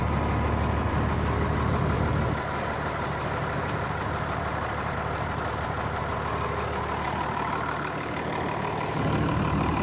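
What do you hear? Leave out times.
Oliver 1850 tractor engine idling steadily.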